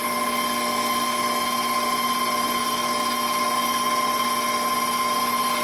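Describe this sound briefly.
Electric stand mixer running steadily, its wire whisk whipping thin icing in a stainless steel bowl: an even motor whine that holds one pitch throughout.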